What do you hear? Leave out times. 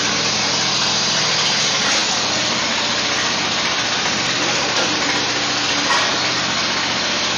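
Engine-driven hydraulic power unit of a compressed earth block press running steadily and loudly.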